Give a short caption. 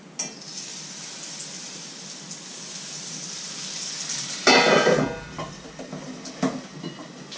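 Frying pan sizzling steadily on the stove while pancakes are being made.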